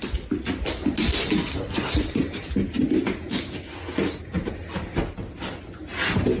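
A dog moving about and sniffing as she hunts for a hidden treat: irregular quiet clicks and shuffles of her paws on a hardwood floor and on soft dog beds.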